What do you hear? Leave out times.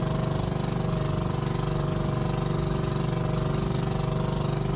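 Outrigger bangka's inboard engine running steadily while the boat cruises across open water.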